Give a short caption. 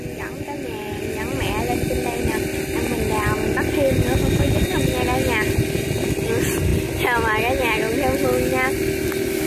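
A woman talking over the steady drone of a small engine, with wind buffeting the microphone.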